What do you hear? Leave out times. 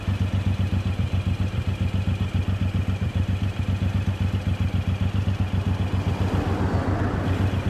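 Suzuki Boulevard M109R's 1,783 cc V-twin idling steadily.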